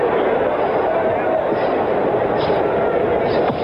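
Arena crowd noise from a boxing match, a steady din of many voices, with one sharp knock near the end.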